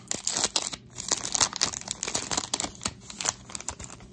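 Foil wrapper of a Bowman Platinum baseball card pack being torn open and crinkled by hand, a dense run of sharp crackles.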